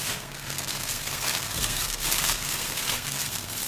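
Plastic packaging wrap crinkling irregularly as it is pulled off a statue part by hand.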